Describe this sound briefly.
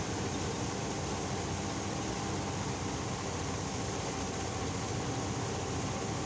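Vladimirets T-25 tractor's air-cooled two-cylinder diesel running steadily under working load while pulling the Bizon Z020 harvester through wheat. The machine's drives add a steady whine to the engine noise, which is heard close up from the driver's seat.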